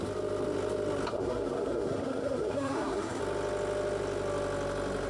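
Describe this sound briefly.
Takeuchi tracked skid steer's diesel engine running close by.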